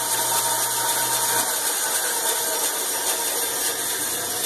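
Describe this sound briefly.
Forest 230 band saw starting abruptly and running steadily with a low motor hum and a loud hiss while its blade cuts through a cardboard box.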